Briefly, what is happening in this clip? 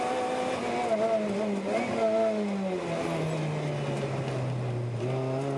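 Supercharged 2ZZ 1.8-litre four-cylinder engine of a 2007 Lotus Exige S, with a Lotus sports stage 3 muffler, heard from inside the cabin at full racing pace. The revs repeatedly climb under acceleration and fall away when braking for corners.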